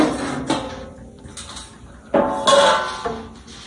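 Metal lid of a vintage tin portable grill being lifted off and handled: light metallic clinks, with a louder ringing scrape about two and a half seconds in.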